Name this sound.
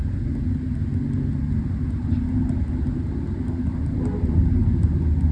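rumble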